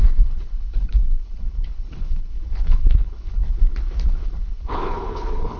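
Handling noise from a handheld camera: a low rumble with scattered small clicks and taps as it is moved about. Near the end comes a short breathy sound, like an exhale.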